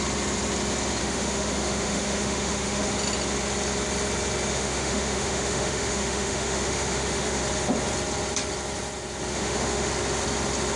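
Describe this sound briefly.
Heavy diesel engine idling steadily, a low even hum.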